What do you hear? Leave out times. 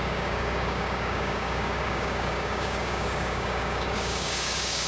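Steel pan conveyor running while it carries wood flakes and chips: a steady mechanical hum with an even rushing noise.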